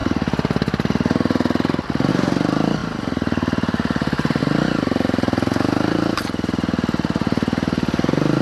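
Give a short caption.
Dirt bike engine revving up and down as it is ridden along a woods trail, the throttle opening and closing constantly, with a few short drops in loudness.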